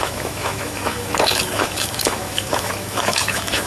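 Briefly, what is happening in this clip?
Close-miked chewing of fried shrimp in chili sambal with rice: irregular wet mouth clicks and small crunchy snaps.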